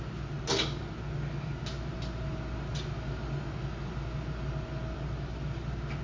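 Dish towels being handled on an oven door handle: a brief scrape of cloth about a second in, then a few light taps, over a steady low room hum.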